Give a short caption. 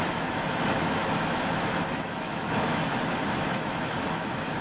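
A vehicle engine running steadily, heard as a constant even noise with a faint hum.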